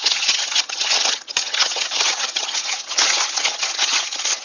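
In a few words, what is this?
plastic bag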